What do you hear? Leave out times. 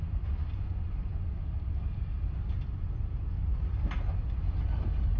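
Steady low rumble inside the cabin of a Boeing 777-300ER rolling on the ground just after landing.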